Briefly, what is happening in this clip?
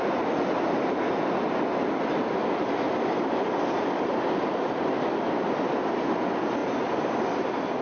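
New York City subway train passing through the station on a far track.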